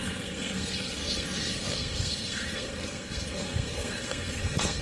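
A single sharp metallic clink near the end, a steel spoon knocking against a steel pot as rice flour is stirred with boiling water, over a faint outdoor background with light bird chirps.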